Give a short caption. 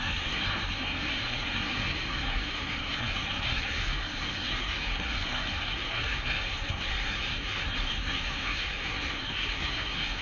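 Yamaha Cygnus scooter's single-cylinder engine running at a steady cruising speed, under steady wind and road noise.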